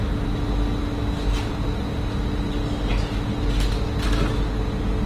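Steady mechanical hum of commercial kitchen equipment, holding a constant tone, with a few light clicks as a pan is handled at the stove.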